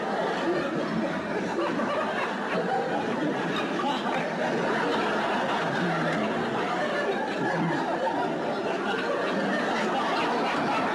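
Many people talking over one another and laughing: a steady babble of chatter with snickers and chuckles, no single voice standing out.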